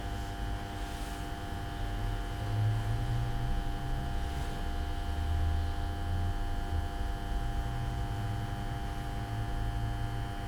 Hilbert mill, Dzierżoniów, Polen - room ambience /w electric buzzing
Dzierżoniów, Hilbert mill, former flour mill, now more of an industrial museum, ambience in a room, buzz of a fluorescent lamp
(Sony PCM D50, Primo EM172)